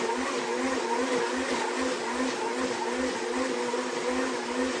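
Countertop blender running steadily, pureeing chopped raw ginger in water.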